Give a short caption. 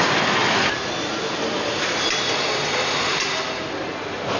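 Truck assembly plant floor noise.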